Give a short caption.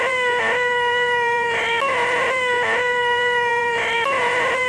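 A man's voice holding a high-pitched, nasal 'eeeeeh' whine at one steady pitch.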